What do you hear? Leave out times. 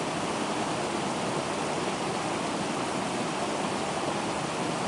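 River water rushing steadily over rocks in shallow rapids, a continuous even rush with no breaks.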